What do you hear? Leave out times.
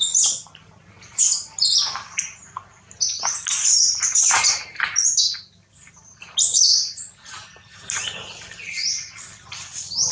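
Infant long-tailed macaque crying.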